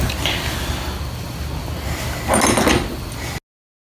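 Hands handling a carbon-fibre quadcopter frame as the top plate is fitted: a short cluster of light clicks and rattles about two and a half seconds in, after faint room tone.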